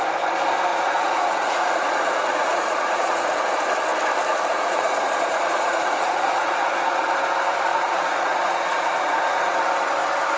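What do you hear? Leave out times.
Mini metal lathe starting up suddenly and running steadily with its chuck spinning. It makes a constant mechanical hum with several steady whining tones.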